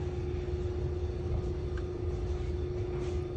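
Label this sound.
hum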